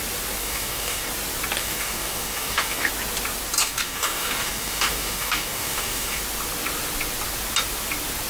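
Irregular light clicks and taps of a thin sheet-metal card-reader housing being handled and fitted together by hand, roughly one or two a second.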